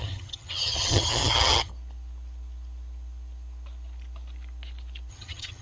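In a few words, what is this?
noodle slurping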